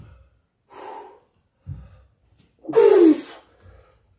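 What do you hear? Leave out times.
A man breathing hard with exertion during false-grip ring pulls.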